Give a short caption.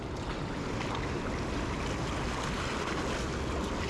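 Wind blowing across the microphone over the wash of open water, a steady rushing noise.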